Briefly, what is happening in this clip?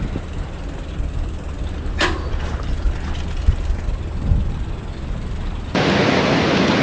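Low wind-and-riding rumble from a loaded touring bicycle on the move.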